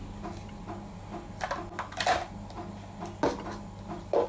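Foil cupcake cups and a container lid being handled on a metal baking tray: a few short knocks and clatters, the loudest near the end, over a low steady hum.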